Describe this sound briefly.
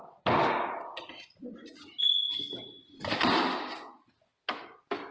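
A wooden stair riser board being handled and knocked against the stairs as it is test-fitted: a series of irregular thuds and knocks.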